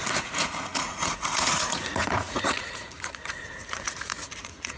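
Cellophane pack wrapper crinkling and tearing as it is pulled open by hand: a busy run of crackles in the first half that thins out toward the end.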